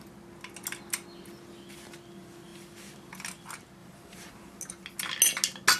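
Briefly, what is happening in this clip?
Metal parts of a bench drill stand being handled, with scattered clinks and knocks of metal on metal.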